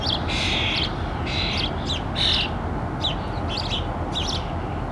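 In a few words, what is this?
starling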